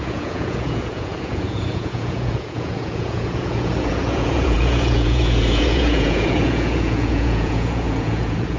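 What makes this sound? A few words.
vehicle engine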